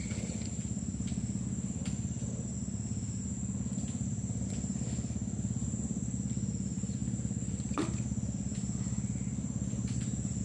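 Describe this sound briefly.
Insects droning steadily at a high pitch over a steady low hum, with a few sharp knocks.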